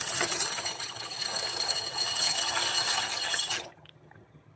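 Dry elbow macaroni rattling and sliding off a ceramic plate into a pot of boiling water, a dense clattering hiss that stops abruptly a little before the end.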